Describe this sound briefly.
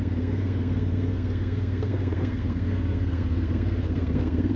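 Adventure motorcycle engine running at low, steady revs while climbing a rough, rocky dirt trail.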